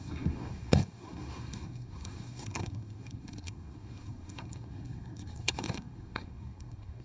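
Scattered sharp clicks and knocks of a screwdriver and wiring connectors being handled under a pickup's dashboard, the loudest about a second in, over a low steady hum.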